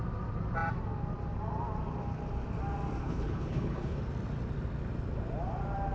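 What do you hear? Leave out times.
Steady wind rush and low engine drone of a motorcycle ridden along a road, with passing traffic.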